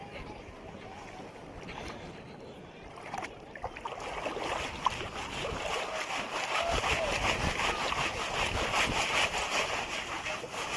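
A plastic mesh sifting basket is shaken back and forth in shallow water, sifting sand and gravel, with water sloshing and splashing through the mesh in quick rhythmic strokes. It starts about three and a half seconds in and is loudest in the second half. Faint voices can be heard early on.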